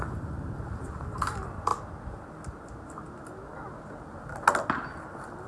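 A few sharp metallic clicks from a CZ 457 .22 rimfire bolt-action rifle being handled, the loudest a double clack about four and a half seconds in, consistent with the bolt being worked after a fired casing failed to come out.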